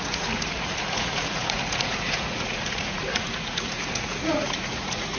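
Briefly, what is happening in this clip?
HO scale model freight cars rolling past on the track, their small wheels clicking irregularly over the rail joints over a steady faint rolling hiss.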